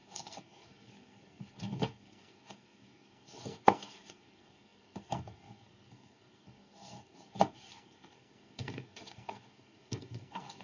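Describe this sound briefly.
Damascus-steel chef knife cutting lemons on a plastic cutting board: irregular sharp knocks of the blade against the board, with handling of the cut fruit between cuts.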